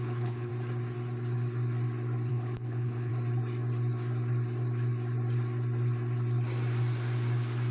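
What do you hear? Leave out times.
Speed Queen top-loading washing machine running with a steady motor hum.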